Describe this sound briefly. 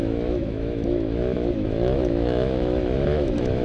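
Dirt bike engine revving up and down as it rides a trail.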